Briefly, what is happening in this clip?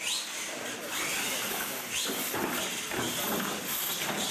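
Radio-controlled monster trucks racing on a concrete floor: their electric motors whine up in pitch several times as they accelerate, with sharp knocks from the trucks hitting ramps and landing.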